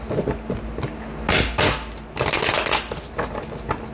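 A deck of tarot cards being shuffled: two sharp card snaps about one and a half seconds in, then a quick fluttering run of card flicks just before the three-second mark.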